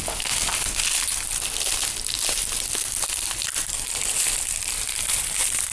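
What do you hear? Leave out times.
Crinkling of a small plastic bag of river pebbles as it is handled and picked at to open it, a continuous run of irregular small crackles.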